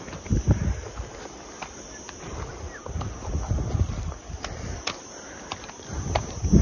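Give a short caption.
Footsteps on a dry, stony dirt trail, uneven and irregular, with brushing against dry scrub.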